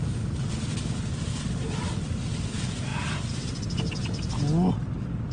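Brief voice sounds over a steady outdoor background, with one rising call about four seconds in as the loudest moment.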